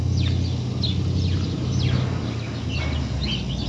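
Small birds calling: a series of quick chirps that slide sharply downward in pitch, repeated every half second or so, over a steady low rumble.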